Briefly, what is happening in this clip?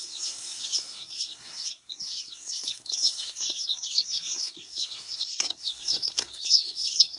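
A brood of chicken chicks peeping continuously: many short, high, falling peeps overlapping into one unbroken chorus. A few soft knocks come from handling.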